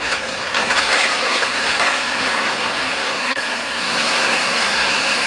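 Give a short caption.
Countertop blender running, its motor whirring loudly as it blends a liquid mixture of soup ingredients.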